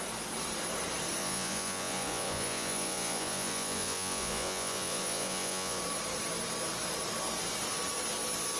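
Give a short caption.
A Dyson vacuum cleaner running steadily.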